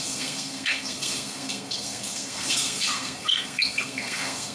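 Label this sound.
budgerigar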